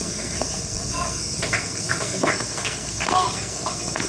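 Steady high-pitched drone of cicadas, with a few sharp knocks of tennis balls, the loudest about two and a half seconds in, and brief distant shouts.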